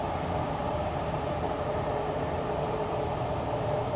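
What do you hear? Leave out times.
SMRT CT251 metro train running between stations, heard from inside the carriage: a steady rumble of wheels on rail with a constant hum over it.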